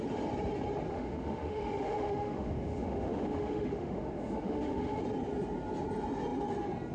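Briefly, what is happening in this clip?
Metrolink MP36PH diesel locomotive passing close by.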